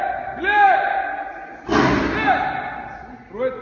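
A man's short, loud shouted calls, each rising and falling in pitch, given several times as commands to circus lions and tigers. About two seconds in there is a single sharp crack that echoes in the hall.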